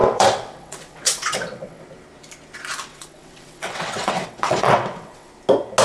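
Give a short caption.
Raw eggs being taken from a cardboard egg carton and cracked into a mug: a scattered series of sharp taps and crunches of breaking eggshell, with handling of the carton.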